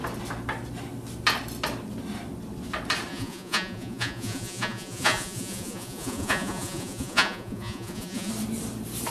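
Irregular light clicks and knocks of a retractable banner stand's top crossbar and support pole being handled and fitted together, the sharpest right at the start and about seven seconds in.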